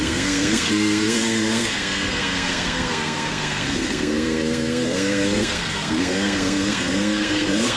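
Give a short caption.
Dirt bike engine running under load on a dirt trail, its pitch rising and falling again and again as the throttle is opened and closed.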